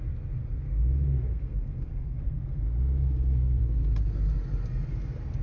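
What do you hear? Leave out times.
Car driving: a steady low rumble of engine and tyres on the road.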